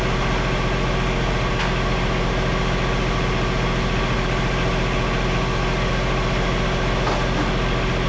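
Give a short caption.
Bobcat MT100 mini skid steer's engine running steadily at an unchanging speed, with a few faint clicks.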